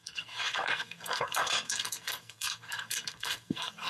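Paper pages of a hardcover picture book being flipped and handled: a run of short crackly rustles, with a soft knock near the end.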